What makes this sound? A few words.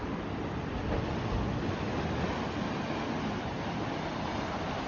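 ocean surf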